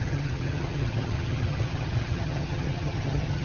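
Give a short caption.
Road traffic noise: a steady low rumble of vehicles crawling in jammed traffic.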